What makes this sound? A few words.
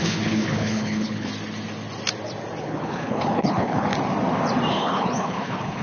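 vehicle engine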